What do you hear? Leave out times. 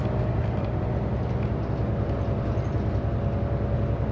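Steady car-cabin noise while driving: low road and engine rumble with a faint steady hum.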